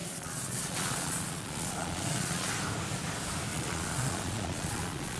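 Felt-tip marker strokes scratching on a whiteboard, faint and intermittent, about a second in and again around four seconds in, over a steady background hiss and low hum.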